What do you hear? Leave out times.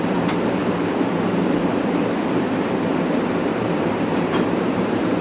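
Steady background hum of a busy indoor space.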